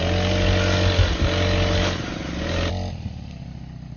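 Brush cutter (motorised grass trimmer) engine revving high under load, then easing off toward idle about three seconds in.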